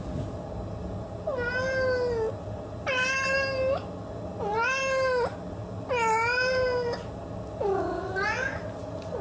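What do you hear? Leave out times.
A domestic cat meowing over and over.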